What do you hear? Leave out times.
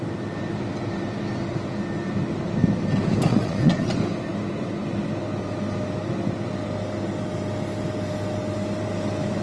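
Komatsu PC200LC excavator's diesel engine running steadily as the machine tracks down off a lowboy trailer.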